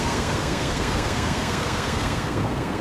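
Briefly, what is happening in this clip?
Muddy floodwater rushing in a swollen rocky creek, pouring over a rock ledge and churning through rapids in a loud, steady rush.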